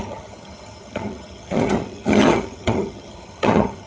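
Silicone spatula scraping and stirring a potato-and-egg tortilla mixture in a nonstick frying pan: about six short scraping strokes, the loudest about two and a half seconds in, as the eggs begin to set.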